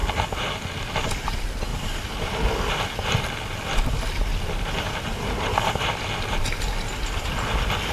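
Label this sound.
paddleboard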